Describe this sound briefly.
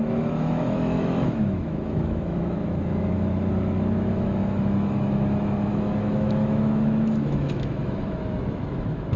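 A 2002 Ford Mustang's 3.8-litre V6 with stock exhaust manifolds and automatic transmission, accelerating at full throttle, heard from inside the cabin.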